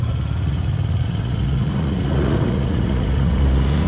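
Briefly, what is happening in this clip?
A Honda Supra 125 motorcycle engine driving a small boat, throttled up as the boat pulls away.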